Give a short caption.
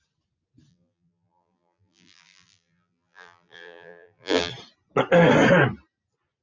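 A man sneezing: a few faint catching breaths.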